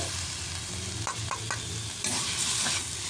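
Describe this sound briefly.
Metal spoon scraping and knocking against a kadhai and steel plate as cooked dry cabbage sabzi is served out.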